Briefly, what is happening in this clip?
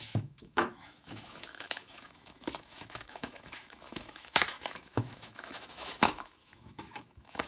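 Crinkling and tearing as the seal and wrapping on a smartphone box are cut and pulled off with a knife, with irregular sharp clicks and taps of the cardboard box being handled.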